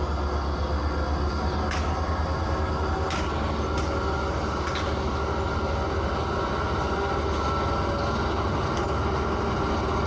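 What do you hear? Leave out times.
Engine of an unladen multi-axle box-girder carrier running steadily as it drives over a gravel road.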